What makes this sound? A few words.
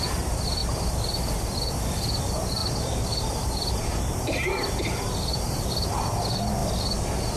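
cricket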